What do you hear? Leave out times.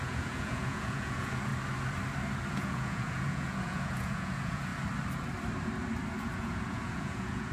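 A fan-driven machine running steadily: a constant rushing noise with a low hum underneath.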